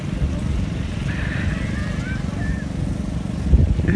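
Wind buffeting a phone's microphone: a steady low rumble, with a faint voice in the background from about a second in.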